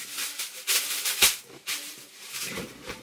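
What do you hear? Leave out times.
Plastic packaging rustling and crinkling as a hand rummages through a box of collectables, with several sharp clicks.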